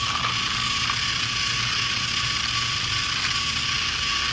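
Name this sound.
toy train motor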